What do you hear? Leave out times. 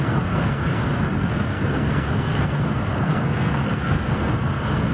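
Old Malaxa 1000-series diesel railcar running, heard out of the open window: a steady engine drone under wheel and wind noise.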